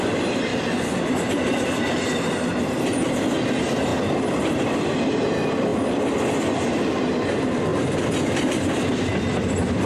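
Empty intermodal flatcars and well cars of a freight train rolling past at speed: a steady rumble with the clatter of wheels over the rails.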